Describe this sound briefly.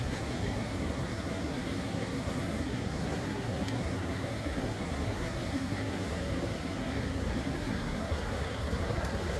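Fast whitewater river rushing over rocks.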